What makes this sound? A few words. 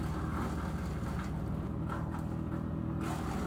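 wood chipper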